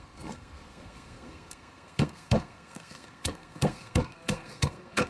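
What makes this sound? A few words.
chopping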